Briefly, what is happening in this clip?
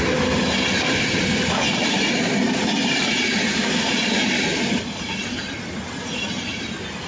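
Electric passenger train passing through at speed under overhead wires.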